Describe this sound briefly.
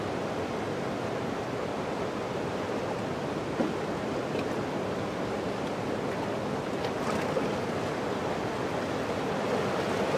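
Turbulent white water of the Zambezi churning in the Boiling Pot whirlpool below Victoria Falls.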